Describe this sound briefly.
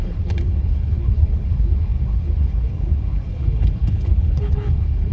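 Street traffic heard from inside a moving car: engine and road noise with motorcycles passing close by. The sound changes abruptly several times.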